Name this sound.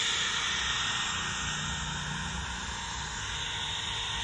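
router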